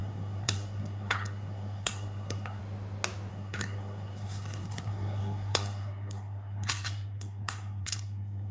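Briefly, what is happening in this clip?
A milk chocolate bar being snapped into squares by hand and the pieces dropped into a ceramic bowl.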